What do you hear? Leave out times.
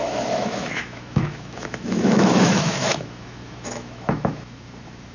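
Blue masking tape being pulled and peeled along a sneaker's midsole, a ripping rasp like a zipper.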